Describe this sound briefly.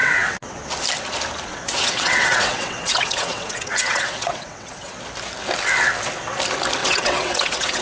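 Spring onions being handled and rinsed in a bowl of water, with splashing and dripping.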